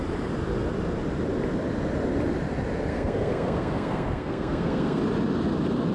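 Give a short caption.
Wind buffeting the microphone, with ocean surf washing up on the beach underneath.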